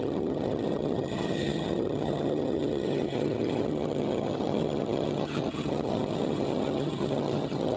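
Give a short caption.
Riding noise from a motorcycle at speed: steady wind rush over the mounted camera's microphone mixed with engine and road noise, unbroken throughout.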